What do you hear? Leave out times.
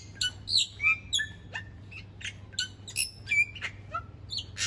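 Bali myna calling.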